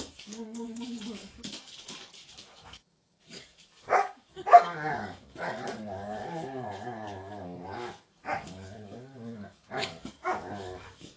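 Dog vocalizing: a couple of sharp barks about four seconds in, then a long call that wavers in pitch for about three seconds, followed by shorter calls near the end.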